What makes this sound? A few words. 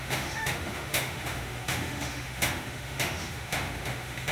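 puppy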